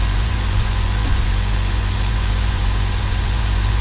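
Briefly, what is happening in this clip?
Steady low electrical hum, with a few faint clicks scattered through it from a computer mouse as numbers are entered on an on-screen calculator.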